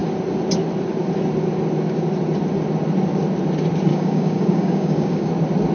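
Steady cabin drone of an Airbus A320 taxiing on its engines, heard from inside the cabin, with a single sharp click about half a second in.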